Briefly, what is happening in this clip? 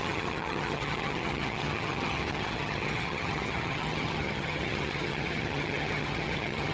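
Steady rush of flowing water below a dam, with a low steady hum underneath and a few short clicks.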